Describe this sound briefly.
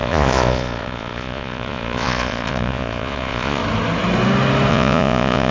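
Mack front-loader garbage truck with a McNeilus body: its diesel engine idles.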